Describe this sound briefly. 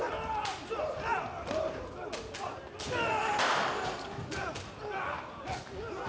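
A staged stunt fight: heavy thuds and slams of bodies and furniture being hit.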